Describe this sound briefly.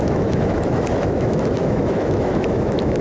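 2007 Triumph Sprint ST 1050 being ridden: the steady drone of its three-cylinder engine under a constant rush of wind on the microphone.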